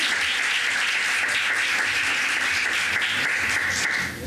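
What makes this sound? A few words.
audience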